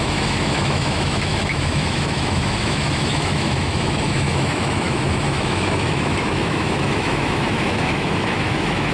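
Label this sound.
rock crusher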